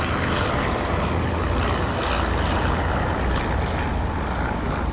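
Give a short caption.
Piston engines of propeller aircraft running steadily. First a twin-engine Piper PA-23-250 Aztec taxiing with both propellers turning.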